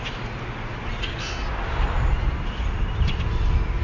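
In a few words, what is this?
traffic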